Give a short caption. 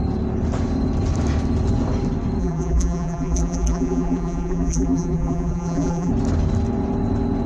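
Isuzu Erga city bus running, heard from inside the cabin.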